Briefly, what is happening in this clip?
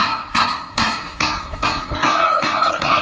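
A child hammering on a block of wood.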